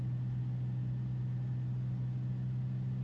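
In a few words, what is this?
airplane engine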